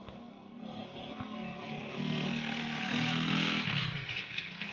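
A motor vehicle passes by. Its engine grows louder over a couple of seconds, peaks about halfway through, then fades away with its pitch dropping as it goes past.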